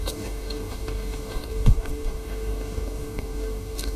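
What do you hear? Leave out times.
Close-miked eating: chewing and biting on lamb, okra stew and rice, with scattered sharp clicks from a spoon on the plate and a steady low hum underneath.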